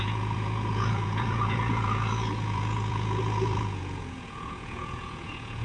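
JCB 3DX backhoe loader's diesel engine running faintly as the machine drives off, a steady low drone that drops away about four seconds in.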